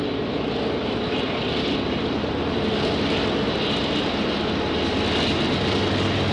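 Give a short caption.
Several Union Pacific diesel-electric locomotives running hard as they come out of a tunnel.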